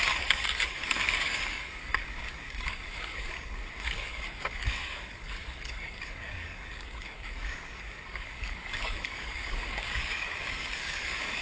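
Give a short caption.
Water rushing and splashing along the hull of an Epic V10 Sport surfski being paddled through rough, choppy ocean swell, with wind noise on the microphone.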